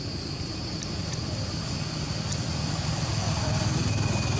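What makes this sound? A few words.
vehicle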